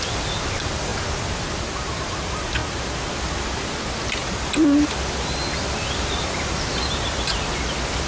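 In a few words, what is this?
human hum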